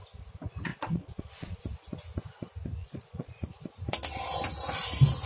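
Metal spatula stirring and scraping hot mustard oil around an aluminium kadai, starting about four seconds in with a sharp click and then a steady hiss. Before that only faint low knocks.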